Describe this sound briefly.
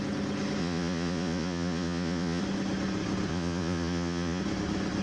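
Drag-racing motorcycle engine idling steadily.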